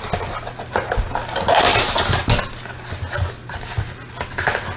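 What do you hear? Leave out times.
A cardboard trading-card blaster box being torn open and handled by hand: rustling and scraping of cardboard, broken by several sharp knocks as the box and packs are moved and set down.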